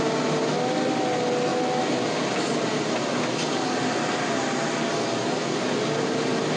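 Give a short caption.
A loader's engine and hydraulics running steadily, heard from inside the cab, with a whining tone that wavers up and down in pitch.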